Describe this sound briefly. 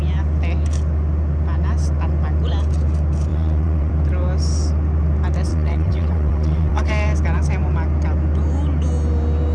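Steady low drone of an airliner cabin in flight, unchanging throughout, with other people's voices talking in the background.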